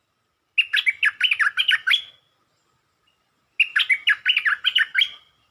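Merbah lekir bulbul singing two short, fast phrases of about eight sharp, chattering notes each, with a pause of about a second and a half between them.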